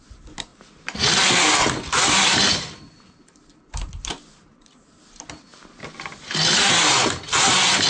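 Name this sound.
knitting machine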